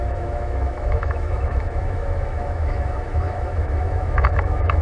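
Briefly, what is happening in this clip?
John Deere tractor's diesel engine and drivetrain heard from inside the cab while driving along a road.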